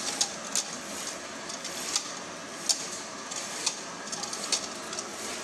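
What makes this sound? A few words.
shrink wrap machine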